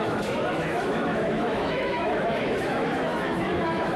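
Many people talking at once in a large hall: a steady babble of overlapping voices with no single speaker standing out.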